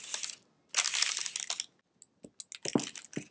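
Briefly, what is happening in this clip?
Paper rustling and crinkling in short, irregular bursts as hands fold parchment paper and wrap milk candies in paper wrappers, with a few soft knocks.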